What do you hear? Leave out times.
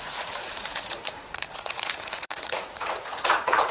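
Applause from a small group of people clapping in a room.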